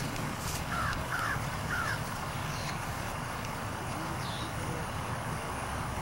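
A crow caws three times in quick succession about a second in, over steady low background noise.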